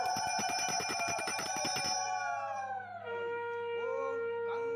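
Conch shells (shankha) blown in long held notes: the first with a slightly arching pitch, with a puja hand bell rung rapidly over it for about two seconds, then a lower, steadier conch note starting about three seconds in.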